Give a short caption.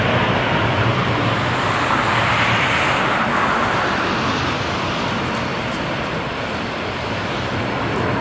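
Airbus A330-300's twin General Electric CF6 turbofans at takeoff thrust on the takeoff roll: steady jet noise with a deep rumble that slowly fades as the airliner accelerates away down the runway.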